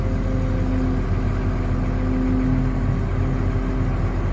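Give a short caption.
1997 Samsung MX202W wheel excavator's diesel engine running steadily.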